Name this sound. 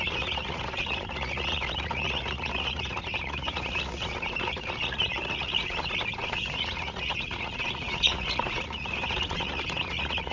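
chick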